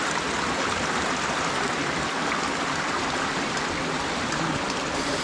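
Sweet and sour sauce simmering in a pan, thickening after cornstarch has gone in: a steady, even bubbling hiss with no separate knocks.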